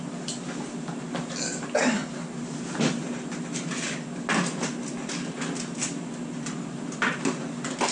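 Scattered knocks and clatters of things being handled and bumped, the sharpest about two, three and four and a half seconds in, over a steady low hum.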